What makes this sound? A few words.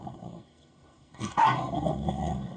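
dog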